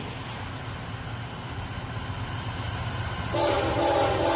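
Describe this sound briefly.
Diesel freight locomotives sounding their horns in a series of blasts, some long and some short, over the steady low rumble of the engines and the wheels rolling on the rails.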